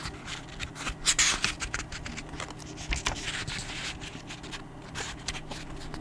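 Paper rustling with many small clicks and scrapes, as a book's pages are handled, over a faint steady low hum.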